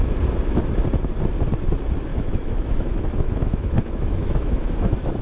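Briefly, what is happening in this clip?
Steady wind rush and buffeting on the microphone of a Honda PCX scooter riding at around 55 km/h, over the low running noise of the scooter.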